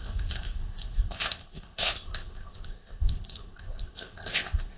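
Trading-card pack wrapper being torn open and crinkled by hand: faint rustling with a few sharp crackles, about one and a half seconds in, at two seconds and near the end.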